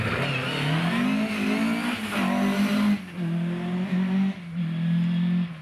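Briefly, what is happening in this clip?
A Mk2 Ford Escort rally car is driven hard past at full competition pace. The engine note climbs and falls repeatedly as it works through the gears.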